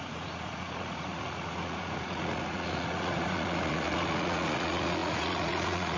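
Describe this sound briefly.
Sonalika DI 750 tractor's diesel engine running steadily while driving a rear rotavator through flooded, muddy ground.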